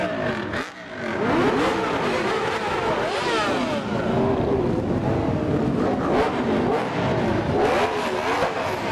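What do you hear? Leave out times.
A column of motorcycles riding past one after another, sport bikes and cruisers overlapping. Their engines rev and their notes rise and fall as each bike goes by.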